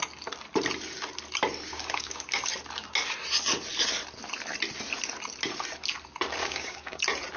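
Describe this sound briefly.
Close-miked eating sounds: wet chewing, lip smacks and slurping of Chapagetti black-bean instant noodles, with wooden chopsticks clicking and scraping on a ceramic plate.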